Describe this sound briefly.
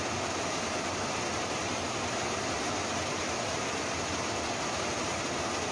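Steady rain, an even, unbroken hiss with no separate drops or other events standing out.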